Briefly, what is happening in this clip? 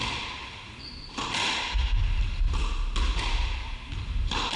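Squash ball hitting rackets and the court walls.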